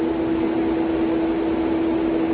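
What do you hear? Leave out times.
Centrifugal blower running steadily, blowing air through a flow-meter test pipeline: a strong, even hum with a rush of air.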